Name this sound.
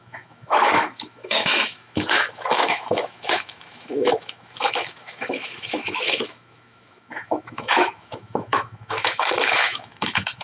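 plastic wrap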